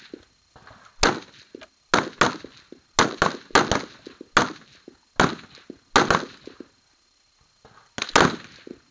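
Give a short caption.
Rifle fire from several rifles along a firing line: many sharp cracks at irregular intervals, often two or three close together.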